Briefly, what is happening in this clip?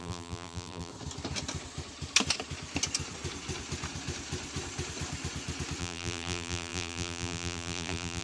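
Honda Activa 125 scooter's single-cylinder four-stroke engine idling evenly, running on a newly fitted spark plug that cured its failure to start. A few sharp knocks come over it.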